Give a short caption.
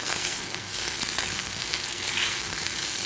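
Dolsot bibimbap sizzling in a hot stone bowl as rice, egg and vegetables are stirred, with a metal spoon scraping and clicking against the stone. The bowl is hot enough to crisp the rice into a crust (nurungji).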